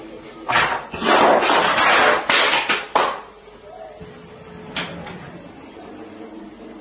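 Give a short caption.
A series of loud knocks and bangs in two clusters.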